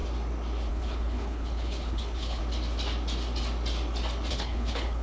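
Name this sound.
clothing rustle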